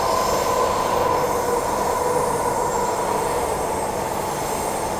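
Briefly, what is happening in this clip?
Transperth A-series electric multiple unit heard from inside the carriage while running.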